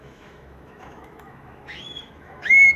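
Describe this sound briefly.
Canary singing.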